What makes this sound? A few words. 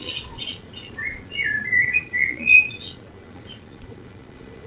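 bird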